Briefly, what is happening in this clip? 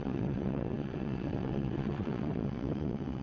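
Bombardier CL-415 waterbomber's twin turboprop engines at take-off power as it rolls, lifts off and climbs away.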